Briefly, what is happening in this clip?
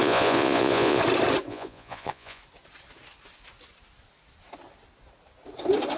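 Brother electric sewing machine stitching a seam in leather glove pieces.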